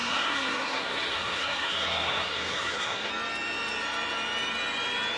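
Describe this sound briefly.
A crowd's background din with many short rising whistles scattered throughout, over a dense mesh of steady tones.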